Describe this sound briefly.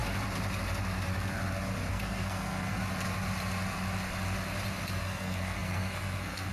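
Case IH MX135 tractor's diesel engine running steadily while pulling a Claas Variant round baler through hay windrows.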